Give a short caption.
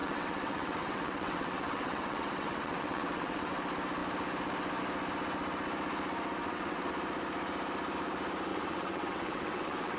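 Small stationary engine running steadily, driving a screw-press briquette extruder as the carbonized bagasse mix is fed through.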